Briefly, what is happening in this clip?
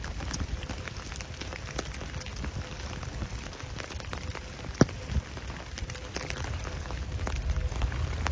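Steady rain falling in woodland: an even hiss with scattered sharp ticks of single drops.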